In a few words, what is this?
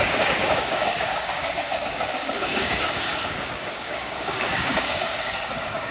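train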